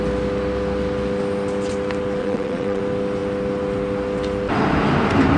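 Construction-site ambience: a steady machine hum with a few faint clicks. Near the end it cuts abruptly to a louder, rougher rumble.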